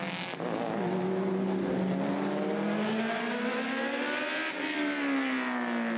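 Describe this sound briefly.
A racing car's engine revving hard, its pitch climbing and dropping again several times as the car accelerates and lifts off through the course.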